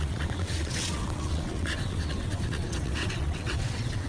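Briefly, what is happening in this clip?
A husky panting and sniffing as it noses through grass, with scattered short rustles of grass and leaves. A low steady rumble sits underneath.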